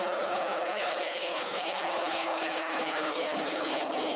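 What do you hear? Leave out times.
Racing drag boats' engines running at full throttle down the course, a loud, steady engine sound whose pitch slowly falls as the boats pull away.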